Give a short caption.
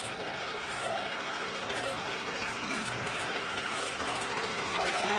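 Victorian Railways R class steam locomotive R711 sounding its chime whistle, a chord of several tones.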